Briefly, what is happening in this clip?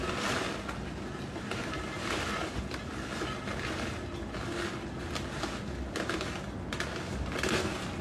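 Dried hibiscus calyces being poured from a plastic bag into a glass jar: irregular rustling and crinkling with scattered light ticks.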